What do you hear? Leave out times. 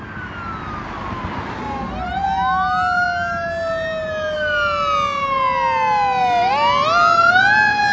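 Fire engine approaching with its sirens on: overlapping wailing sweeps that rise and fall, getting steadily louder as it nears.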